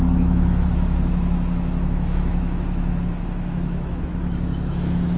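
Steady hum of a motor vehicle engine in street traffic over a low rumble; the hum breaks off briefly near the end.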